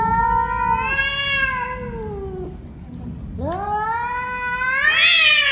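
Domestic cats yowling at each other in a face-off, the drawn-out warning yowl of an aggressive standoff. There are two long wavering yowls with a pause between them, and the second climbs in pitch and grows louder toward the end.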